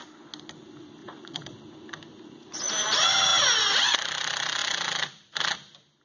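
Cordless drill with a driver bit running for about two and a half seconds, driving in a bolt on the suspension's limiter strap, its pitch dipping partway through; a short second burst follows. Before it come small clicks of hardware being handled.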